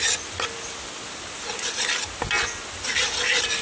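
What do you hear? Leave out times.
A metal spoon stirring and scraping in an aluminium pot of broth, with repeated sharp clinks against the pot.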